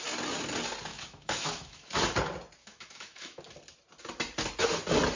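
Hollow plastic toddler slide being handled and pulled apart, the red plastic chute rubbing and knocking against its blue plastic ladder base. A long stretch of scraping and rustling noise opens, then shorter bursts come about two seconds in and near the end.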